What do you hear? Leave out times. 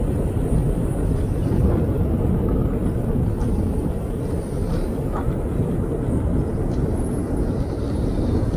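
Steady low rumble of a velomobile rolling along a cycle path: tyre and drivetrain noise with no clear tone.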